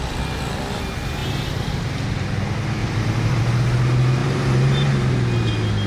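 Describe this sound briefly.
Road traffic passing: vehicle engines running.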